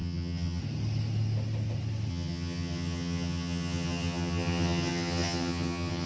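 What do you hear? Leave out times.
Diesel locomotive engines running as passenger trains pass, with a steady low engine hum.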